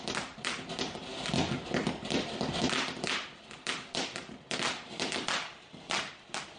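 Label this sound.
firework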